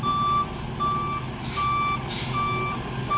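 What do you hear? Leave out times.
Freightliner roll-off truck's diesel engine running as the truck backs up.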